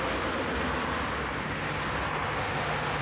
Osloer/Stockholmer Straße, Berlin, Deutschland - Osloer/Stockholmer Straße, Berlin - heavy traffic, passers-by
Osloer/Stockholmer Straße, Berlin - heavy traffic, passers-by.
[I used the Hi-MD-recorder Sony MZ-NH900 with external microphone Beyerdynamic MCE 82]
Berlin, Germany